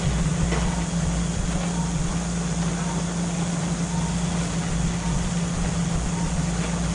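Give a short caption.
Steady low mechanical hum of a motorised arthroscopic shaver running while it debrides tissue inside the shoulder joint.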